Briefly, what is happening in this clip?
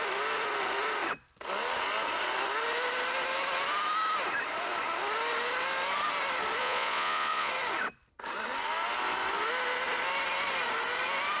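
Wild Badger Power 40-volt battery electric chainsaw running under load, cutting through a log of about 12 to 14 inches. Its motor whine wavers in pitch as the chain works in the wood.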